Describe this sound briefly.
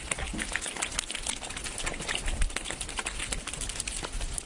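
Two cats chewing and licking hanging treat strips: a fast, irregular run of small clicks.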